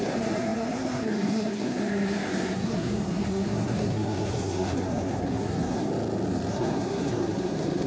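Several flat-track racing motorcycle engines running at once, their pitch rising and falling as the bikes accelerate and pass.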